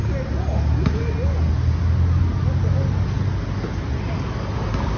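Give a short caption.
Outdoor background at a basketball court.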